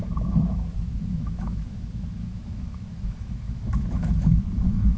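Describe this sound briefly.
Low, dull rumble of water and wind around a sailing kayak under way at sea, rising and falling unevenly.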